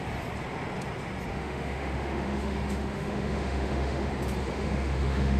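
An engine running close by: a low, steady hum that builds up about two seconds in and grows louder towards the end, over general market background noise.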